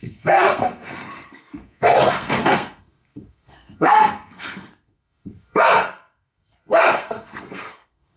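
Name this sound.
dog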